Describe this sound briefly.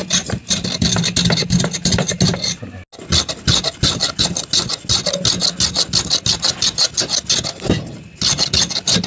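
Woodworking hand tools scraping and shaving wood in fast, repeated strokes, in five runs with short breaks between them.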